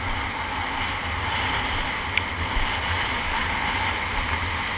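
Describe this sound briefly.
Steady rush of shallow breaking surf and foaming white water close to the microphone, with a few light knocks and splashes.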